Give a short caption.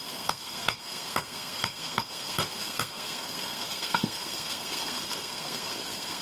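Hammer forging iron.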